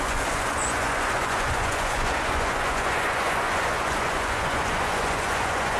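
Steady outdoor ambience of wind over choppy harbor water, an even hiss with a brief faint high chirp about half a second in.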